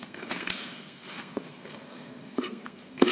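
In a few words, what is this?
spoon and bowl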